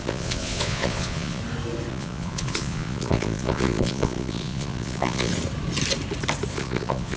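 Scattered light clicks and taps of kittens' paws and claws on a tiled floor as they scamper and play, with a few sharper taps around the middle.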